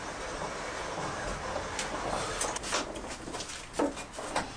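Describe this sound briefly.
Ratchet wrench tightening a bolt through a timber batten on the van's steel wall.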